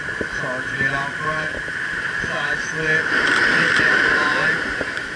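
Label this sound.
ocean waves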